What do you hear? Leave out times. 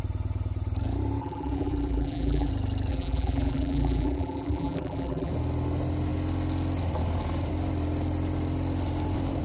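BMW R1200GS flat-twin boxer engine idling steadily.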